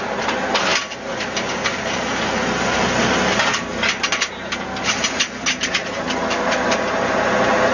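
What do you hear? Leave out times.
Engine-driven Christmas tree baler running steadily.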